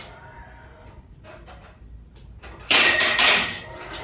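A 20 kg tri-grip weight plate slid out along a steel barbell sleeve: quiet at first, then about three seconds in a sudden loud metal clank and scrape with a short ring that dies away.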